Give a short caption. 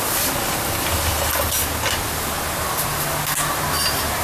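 Stainless-steel two-roller dough sheeter turning as a sheet of fresh lasagna dough is fed through it: a faint low hum in stretches, with a few light clicks.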